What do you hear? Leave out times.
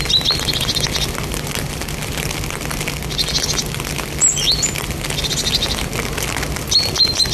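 Light rain dripping.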